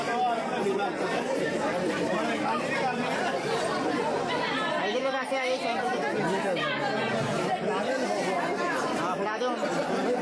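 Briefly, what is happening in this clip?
Many people talking at once: a steady babble of crowd chatter with no single voice standing out.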